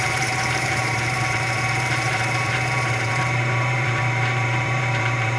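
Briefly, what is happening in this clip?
Metal lathe running with a 5/8-inch twist drill cutting into a spinning aluminium billet, a steady machine whine with several held tones.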